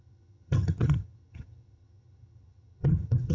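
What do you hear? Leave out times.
Small plastic bottle of bubble solution being flipped and landing on the floor.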